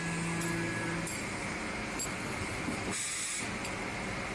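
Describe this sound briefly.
Keensaw automatic tube cutting and chamfering machine running through its repeating cut cycle.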